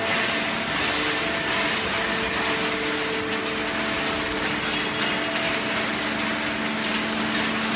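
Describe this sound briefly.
Automatic horizontal hydraulic baler running: a steady machine din over the hum of its hydraulic power unit.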